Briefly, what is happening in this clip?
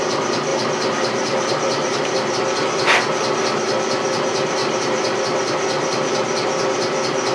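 Metal lathe running steadily with a constant hum and whine while taking a light facing cut on a brass part.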